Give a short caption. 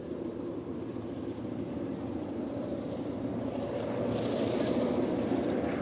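CN freight train led by EMD diesel locomotives approaching and passing, the engine drone growing steadily louder.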